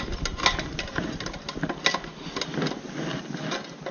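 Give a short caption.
Screwdriver working screws out of the back of a stainless steel tap box: irregular small metallic clicks, scrapes and taps, with a few sharper knocks of the screwdriver against the box.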